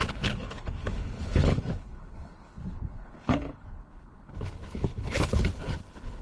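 Handling noises from timing belt kit parts: rustling with a few sharp knocks, three louder ones spread through, as the parts are picked up and set down.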